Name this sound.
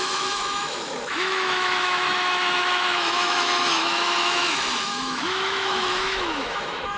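RC excavator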